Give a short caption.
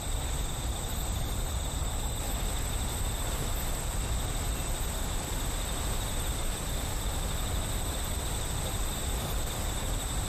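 Outdoor ambience of wind rumbling on the microphone and rustling through tall grass, with a thin, steady high insect chirring.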